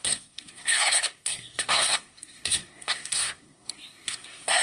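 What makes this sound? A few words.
spoon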